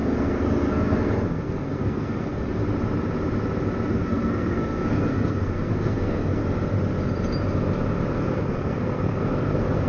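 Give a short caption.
Steady engine and road noise heard from inside a moving vehicle.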